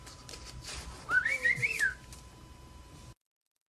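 A man whistles briefly: one short wavering note that climbs and then falls, over faint clicks of trading cards being handled. Near the end the sound cuts out to dead silence.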